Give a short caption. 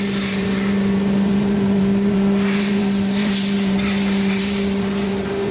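Kawasaki K3V112S hydraulic piston pump running on test: a steady hum with a hiss over it that shifts a little in strength.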